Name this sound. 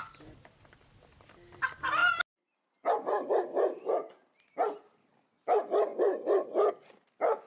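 animals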